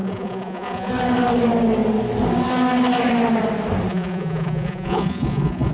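Racing car engines running at high revs, their pitch falling, climbing for a couple of seconds, then dropping again as cars pass.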